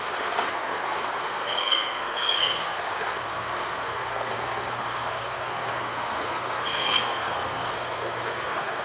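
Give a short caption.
A steady high-pitched insect drone runs throughout.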